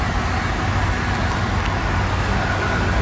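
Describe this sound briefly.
The supercharged V8 of a 2002 Ford F-150 Harley-Davidson Edition idling steadily.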